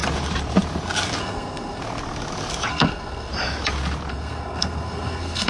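Small clicks and knocks of fishing tackle handled on a plastic kayak as a split shot is fixed to the leader, over a low steady hum. Two sharper clicks stand out, about two and a half seconds in and near the end.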